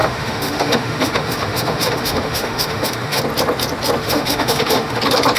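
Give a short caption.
Hand tool worked against the rusted rear hub and leaf-spring hardware of an old E-Z-GO electric golf cart: bursts of rapid metallic clicking.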